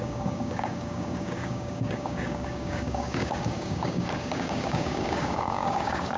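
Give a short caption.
Boxer puppy snuffling and panting as it noses about, with scattered light clicks and taps.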